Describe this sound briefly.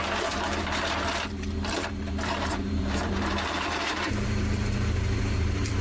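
A belt of linked 25 mm dummy rounds for the M242 Bushmaster rattles and clinks, metal on metal, as it is pulled from the gun's feeder and lowered into a metal ammo can.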